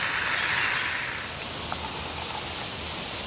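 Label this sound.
camping stove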